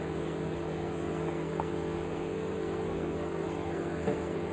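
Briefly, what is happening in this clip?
A steady low electrical hum over faint room hiss.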